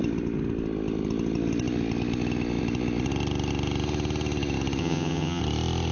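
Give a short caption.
Ported Husqvarna two-stroke chainsaw cutting through oak trunks at high revs.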